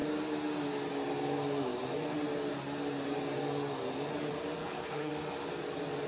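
Bissell PowerForce Helix Turbo bagless upright vacuum cleaner running on carpet: a steady motor hum with a faint high whine, its pitch dipping slightly about two and four seconds in.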